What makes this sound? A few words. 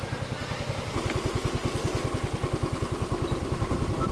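motorcycle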